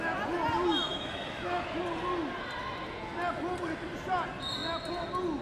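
Short, arching squeaks repeat several times a second, typical of shoes on wrestling mats and gym floor, over a hubbub of voices in a large hall. A brief thin high whistle-like tone sounds twice, about half a second in and near the end.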